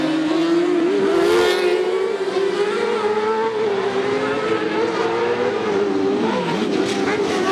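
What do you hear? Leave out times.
Several autocross buggies racing, their engines revving up and down continuously as they brake into bends and accelerate out, with high-revving whines swelling as cars come nearer.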